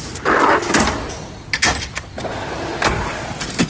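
Drawers of a Snap-on Masters Series steel tool box sliding on their runners: one drawer rolls shut and the next is pulled open, with a sliding rumble about half a second in and several sharp metal clicks and knocks of drawers and tools after it.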